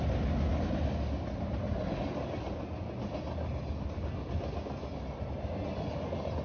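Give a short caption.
Union Pacific freight train passing close by.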